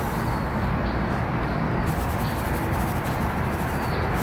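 Steady outdoor background noise, a quiet even hiss with no distinct events.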